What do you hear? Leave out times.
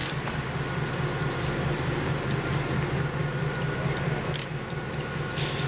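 Diesel locomotive running with a loud, steady low hum.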